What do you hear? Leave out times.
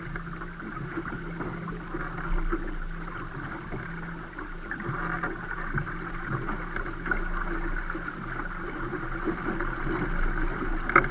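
Water rushing along the hull of a DS16 sailboat under sail, with wind on the microphone, growing steadily louder as it goes.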